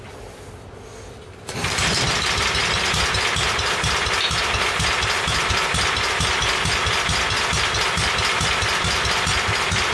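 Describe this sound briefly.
Single-cylinder Bernard W39 engine of a 1958 Staub PPU, fitted with a new piston. It sits stopped with a few faint clicks.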